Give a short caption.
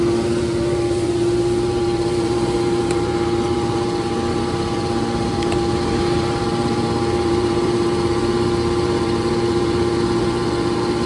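Hydraulic power unit of a scrap metal press baler running: the electric motor and hydraulic pump give a steady hum with a few held tones.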